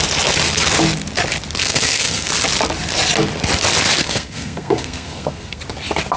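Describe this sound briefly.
Plastic wrapping film being cut, torn and crinkled off a pack of plywood sheets, along with paper sheets rustling as they are handled.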